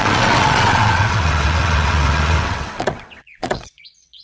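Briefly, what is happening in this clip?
Car driving up and stopping with its engine running.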